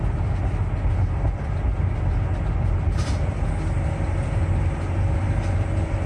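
Steady, loud low rumble of a vehicle driving at road speed, engine and tyre noise heard from inside the cab.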